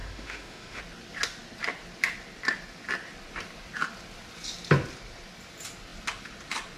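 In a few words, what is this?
pepper mill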